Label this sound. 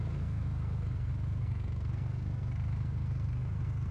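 ATV engine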